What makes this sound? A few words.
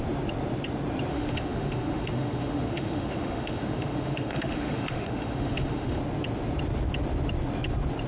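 ambience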